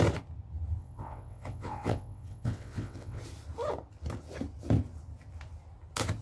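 Scissors cutting through packing tape and cardboard on a heavily taped parcel, with the tape and box torn and pulled open by hand: a run of short rips, snips and scrapes, the loudest a ripping burst right at the start.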